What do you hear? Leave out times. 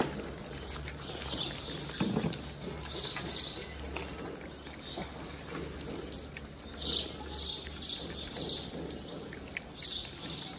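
Cats chewing chunks of wet cat food close to the microphone, a low irregular crackle of small clicks, while birds chirp in short bursts over and over in the background.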